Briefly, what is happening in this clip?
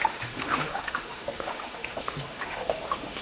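Water gravity-feeding from a reservoir through a clear hose into a PVC pipe trough, trickling and gurgling with many small irregular pops as air bubbles glug back up the hose in exchange for the water: the self-levelling waterer is filling its trough.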